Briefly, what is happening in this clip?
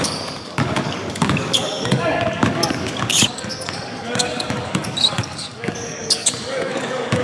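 Indistinct voices calling out over basketballs bouncing on a hardwood court, echoing in a large empty arena.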